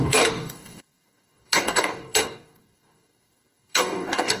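Three short bursts of the starter motor turning over a Land Rover Series 3 2.25-litre petrol engine, with sharp metallic clanks in each. The coil is disconnected so the engine cannot fire: the starter's jolt is used to break loose the crankshaft starter-dog nut against a wrench bar braced on the axle.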